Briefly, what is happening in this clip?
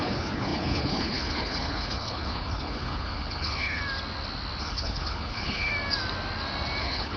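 A black-and-white kitten meowing repeatedly, each meow falling in pitch.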